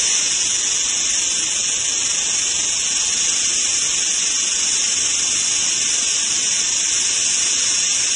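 A steady, high-pitched hiss that holds at one level without breaks.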